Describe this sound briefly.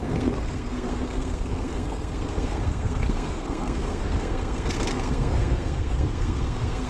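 Mountain bike rolling along a dirt forest trail.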